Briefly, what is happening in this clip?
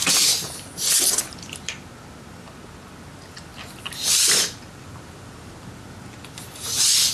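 A pug sneezing again and again.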